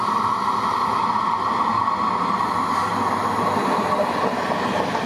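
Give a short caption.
Train running through the station.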